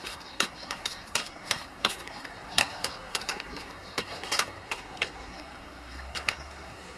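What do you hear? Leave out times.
A metal ladle tapping and scraping against a plastic tray and the rim of a metal cooking pot as dried strips are pushed into the pot.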